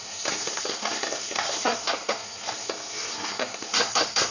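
A large metal spoon stirring and scraping frying potato strips around a metal pan, with several sharp clinks of the spoon against the pan about four seconds in.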